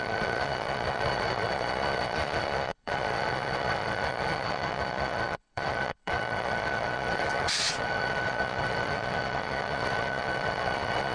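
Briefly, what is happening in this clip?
Diesel freight locomotives running close by: steady, loud engine noise with a steady high whine.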